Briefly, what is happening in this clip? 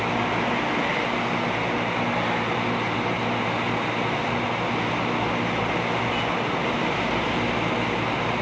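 Diesel engine of a Volvo B11R double-decker coach running steadily at low revs as the bus moves slowly, under a steady rushing noise.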